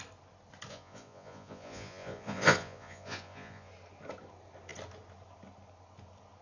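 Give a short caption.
Plastic K'nex rods and connectors clicking and snapping together as a model is put together by hand: many small, irregular clicks and rattles, with a few louder snaps.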